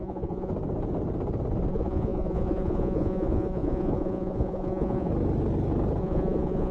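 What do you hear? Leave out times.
Racing kart engine heard onboard, running hard.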